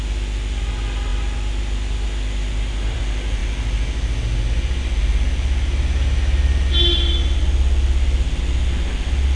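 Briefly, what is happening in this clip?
Steady low-pitched electrical hum under a faint hiss: the background noise of the recording with no distinct event.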